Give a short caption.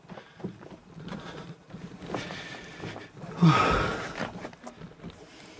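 Scuffing, scraping and clicking as someone moves over rock and loose gravel in a cave.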